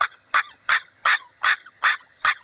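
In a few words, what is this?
turkey call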